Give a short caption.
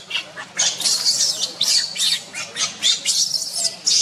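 Baby macaque squealing.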